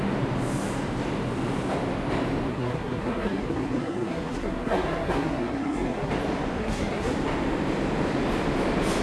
Trains Arriving and Departing (NYC Subway)
Trains arriving and departing. NYC Subway.
*If an MTA announcement is included in this recording, rights to use the announcement portion of this audio may need to be obtained from the MTA and clearance from the individual making the announcement.
nyc, station, subway, new-york, underground, field-recording, train, mta